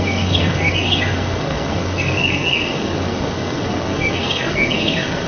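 A songbird singing short phrases of high notes with quick falling slurs: one phrase about half a second in, a different one about two and a half seconds in, and the first phrase again about four and a half seconds in. Under it is a steady outdoor background hiss, with a faint low hum that stops about one and a half seconds in.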